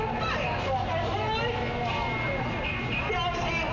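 Crowd hubbub: many voices talking at once over a steady low rumble.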